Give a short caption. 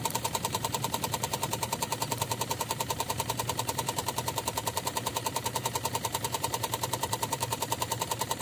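Miniature diesel water pump model running steadily, a small, fast, even chattering of the engine.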